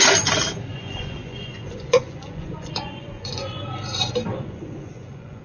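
Metal slotted spoon scraping and clinking faintly in a pressure cooker pot of boiled chickpeas, with one sharp click about one and a half seconds in.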